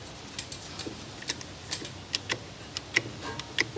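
Light, sharp metallic clicks and taps, irregularly spaced about two to three a second, from a clamp and tools being handled and fitted on a brake caliper.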